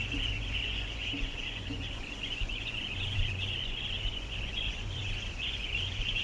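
A large flock of migratory birds calling all at once: a dense, continuous high chatter, over a steady low rumble.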